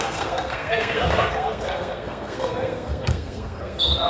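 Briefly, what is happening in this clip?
Indoor volleyball play echoing in a gymnasium: the ball struck and bouncing.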